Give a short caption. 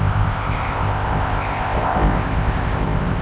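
A car driving along town streets: steady road and wind noise with a deep rumble that rises and dips a little but never stops.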